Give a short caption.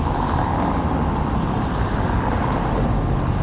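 Road noise heard from a camera on a moving car's roof: a steady low rumble of wind buffeting and tyres.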